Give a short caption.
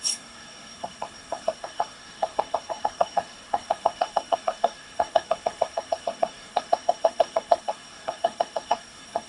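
Chinese cleaver tapping rapidly on a plastic cutting board while slicing a cucumber into accordion-style cuts.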